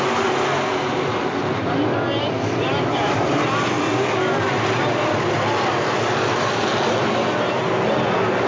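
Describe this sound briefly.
A field of dirt-track sport modified race cars with V8 engines running at racing speed under steady throttle, their engine notes rising and falling as they race around the oval.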